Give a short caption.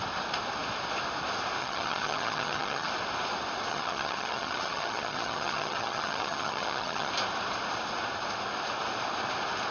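Heavy rain falling steadily in a thunderstorm, an even, unbroken wash of sound.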